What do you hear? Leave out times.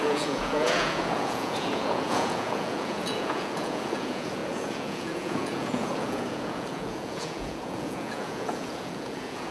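Crowd noise from a congregation in a church: a dense hubbub of many people that slowly dies down.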